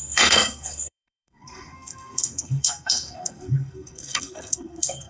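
Hot cooking oil crackling and popping in a wok, a scatter of sharp irregular pops. About half a second in comes a single loud, short rush of noise.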